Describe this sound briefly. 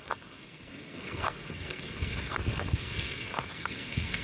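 Small fire of dry rice straw and sticks crackling.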